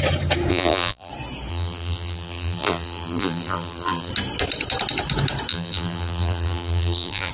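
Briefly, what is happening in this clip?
Metal lathe turning a steel blank under a flood of coolant.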